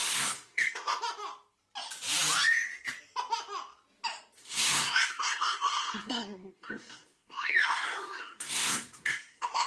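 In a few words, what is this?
baby laughter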